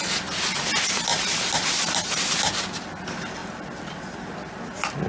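Sharp clicks of small metal parts and tools being handled and set down on a workbench: four clicks about half a second apart, then one more near the end.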